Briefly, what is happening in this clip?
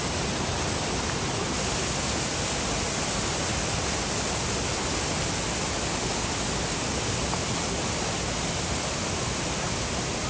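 The Rhine Falls: a wide river waterfall rushing over rocks in a steady, dense rush of water. Its tone shifts slightly a few times.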